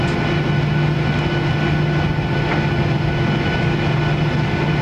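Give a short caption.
Cabin sound of a Boeing 737-700 taxiing on the ground, its CFM56-7B engines running at low taxi power. It is a steady drone carrying several unchanging tones, the strongest of them low.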